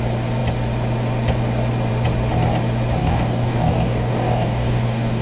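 Floppy drive of a Commodore PC 10-II ticking faintly and irregularly as it reads the PCturbo boot disk, over the steady hum of the running computer.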